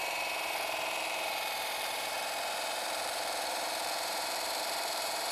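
KM Grand LR-H510 cordless hedge trimmer running steadily, its 510 mm double-sided reciprocating blade cutting through conifer foliage.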